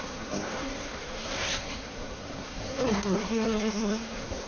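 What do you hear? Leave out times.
Honeybees buzzing close around an open hive, the pitch wavering as individual bees fly past, with a few sharp knocks scattered through.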